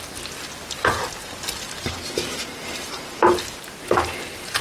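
A spoon stirring chopped spring onion and dill into rice in a pan, knocking against the pan four times, the first and second knocks the loudest.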